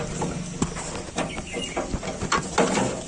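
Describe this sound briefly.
Irregular metallic clicks and clunks of a power tiller's gear-shift lever and a steel rod being worked in the gear-change gate.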